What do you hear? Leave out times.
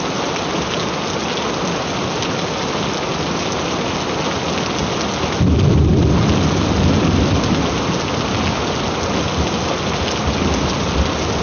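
Steady rain falling on a surface.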